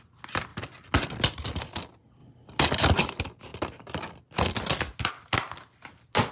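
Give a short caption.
Plastic DVD cases being handled: a run of clicks, knocks and clattering as cases are picked up, knocked together and slid around, with short gaps between bursts.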